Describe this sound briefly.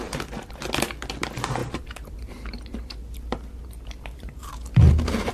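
Close-miked chewing of a Japanese candy: irregular crunching and wet mouth clicks.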